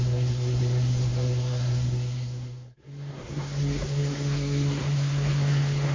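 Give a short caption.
Motorboat engine running steadily at speed, a low drone over the rush of wind and water.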